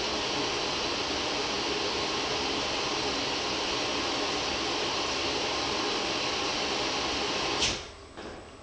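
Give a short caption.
Front-loading washing machine filling with water.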